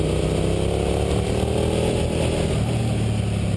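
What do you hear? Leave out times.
Suzuki SV650's V-twin engine pulling hard and easing off through a run of tight bends.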